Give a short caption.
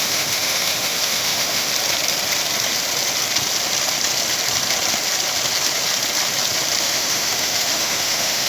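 Small waterfall pouring over rocks: a steady, unbroken rush of falling water.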